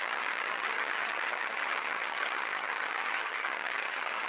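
A church congregation applauding steadily, many hands clapping at once.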